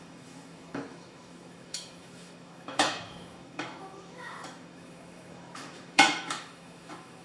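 Kitchenware being handled: about six separate clinks and knocks of dishes, pots or utensils, the loudest about two and a half and five and a half seconds in, each ringing briefly, over a faint steady low hum.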